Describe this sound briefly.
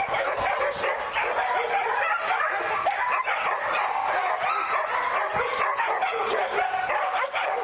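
Many shelter dogs in outdoor kennel runs barking and yelping at once, a dense overlapping chorus that goes on without a break.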